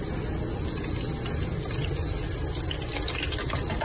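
Crab cakes frying in hot oil in a pan: steady sizzling, with sharper crackles and pops coming thicker near the end.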